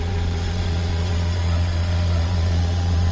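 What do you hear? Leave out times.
Engine of a truck-mounted crane running steadily, a low even drone during crane work to lift a tree.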